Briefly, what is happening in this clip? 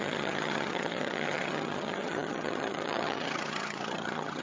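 Go-kart engines running as karts lap the track, a steady mechanical noise throughout, mixed with wind on the microphone.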